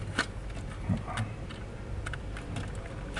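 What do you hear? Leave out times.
Irregular light clicks and taps of plastic and metal parts as a PS4 Slim's internal drive and shield assembly is handled and set back into the opened console, over a steady low hum.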